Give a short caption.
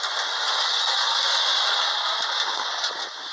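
Homemade Lionel maintenance truck running on three-rail O-gauge track, its small motor and wheels making a steady rattle with scattered clicks.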